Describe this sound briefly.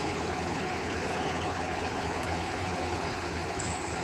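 Badminton rackets striking a shuttlecock during a doubles rally.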